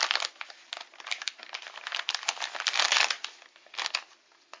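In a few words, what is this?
plastic bag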